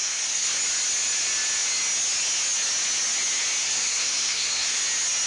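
Angle grinder with a cutting disc slicing through sheet steel: a loud, steady, high-pitched grinding hiss that drops out for an instant near the end.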